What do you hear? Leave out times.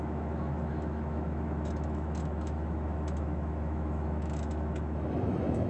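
Steady cabin drone of a Boeing 737-800 airliner, its engines and airflow giving a low hum with several steady tones.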